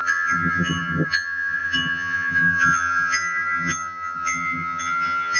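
Chimes struck one after another, about two a second, each bell-like tone ringing on and overlapping the next, over uneven low rumbles.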